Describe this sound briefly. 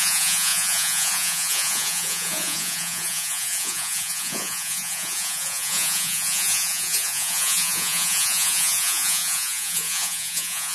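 Thick banana-flower curry sizzling in a metal kadai as it is stirred and scraped with a spatula, with a few sharp knocks of the spatula against the pan.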